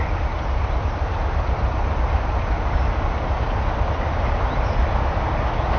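Distant BR Class 33 diesel locomotive's engine running under power as it approaches, faint and growing slightly louder towards the end, over a low outdoor rumble.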